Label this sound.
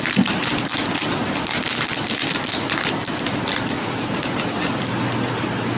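plastic wrapper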